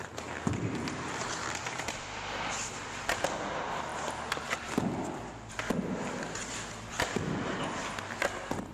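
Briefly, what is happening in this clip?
Ice hockey pucks cracking off a stick blade and smacking into a goalie's pads, with skate blades scraping across the ice as the goalie pushes to the post.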